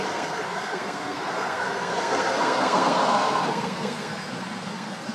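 A passing vehicle: an even road noise that swells to a peak about two and a half seconds in and then fades away.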